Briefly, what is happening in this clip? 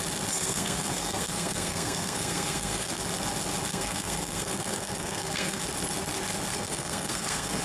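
Laser marking machine engraving stainless steel: a steady buzzing hiss with a rapid fine crackle as the beam works the metal, over a machine hum with a couple of faint steady tones.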